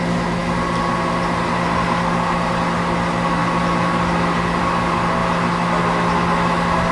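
A steady low hum with hiss, unchanging throughout.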